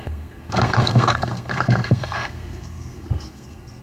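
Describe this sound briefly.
Hard plastic toy food pieces clattering and knocking against each other and a plastic bowl as hands rummage through them.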